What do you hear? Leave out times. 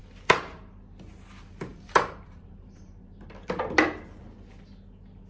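Kitchen knife chopping through watermelon and knocking on a wooden cutting board.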